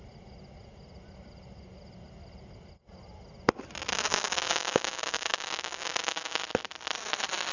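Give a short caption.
A Mori 12-shot jhumar aerial firework cake firing.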